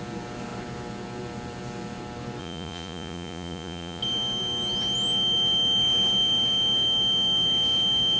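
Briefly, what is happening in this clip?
Steady electrical hum from the surge-test bench.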